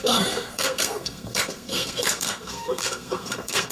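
Hand claps, sharp and irregular, two or three a second.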